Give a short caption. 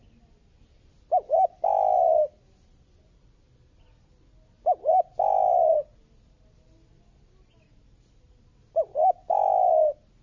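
Spotted dove cooing.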